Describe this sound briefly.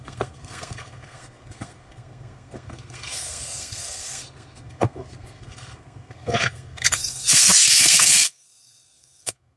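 Scattered knocks and clinks of metal parts and hand tools being handled during transfer case reassembly, with two short rushes of hissing noise.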